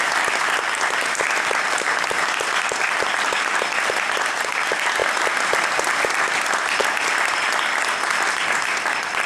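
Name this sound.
audience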